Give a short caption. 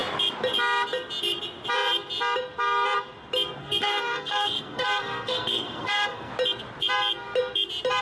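Many car horns honking in repeated short and long blasts that overlap one another, mixed with sharp metallic clanks from banged pots.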